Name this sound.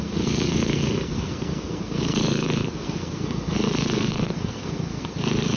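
cat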